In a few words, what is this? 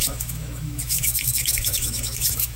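scrubbing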